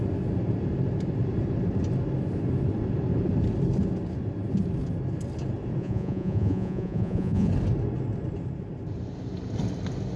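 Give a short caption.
Steady low rumble of a car's engine and tyres heard from inside the moving car.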